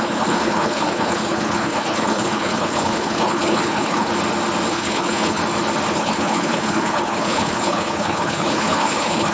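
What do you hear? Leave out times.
RTG sheet-piling rig running with its vibratory head for driving steel sheet piles, giving a loud, even drone with a thin high whine above it.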